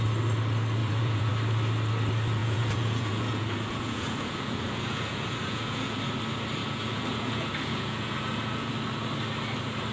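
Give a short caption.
A heavy machine's diesel engine running with a steady low hum while the truck crane lowers a tracked drilling rig into the pit.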